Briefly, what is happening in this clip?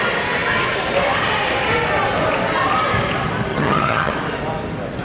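A basketball bouncing on a hardwood gym floor during play, with sneakers squeaking in short high chirps. Voices ring out over it, echoing in the gym.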